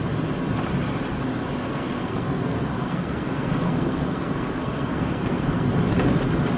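Electric car driving along a paved road: steady tyre and road noise heard from inside the cabin, with a faint steady high tone over it. It gets a little louder near the end.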